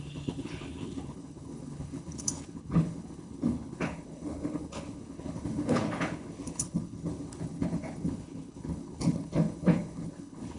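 A metal knife clicking and scraping against a kulcha and the gas-stove grate as the flatbread is turned and toasted over an open burner flame, with a louder clatter near the end. A steady low hum runs underneath.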